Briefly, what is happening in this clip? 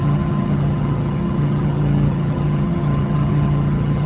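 Genmax GM9000iED inverter generator's engine running steadily at an even idle, burning off the last of the fuel in its carburetor.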